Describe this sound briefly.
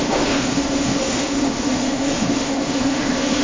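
Handheld whiteboard eraser rubbing across a whiteboard, wiping off marker writing in short strokes.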